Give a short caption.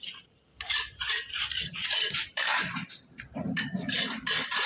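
Stone-cladding work: irregular short scrapes and clinks of tools working mortar against stone, with a few duller knocks.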